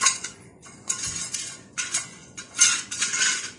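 Stainless steel bowl scraping and clattering on a stone-chip floor as kittens paw and push it, in four rough scraping spells, the loudest about two and a half seconds in.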